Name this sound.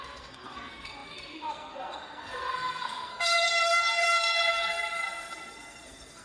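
horn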